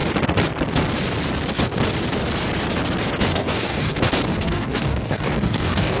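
Strong wind buffeting the microphone: a loud, continuous rumble with gusty flutter.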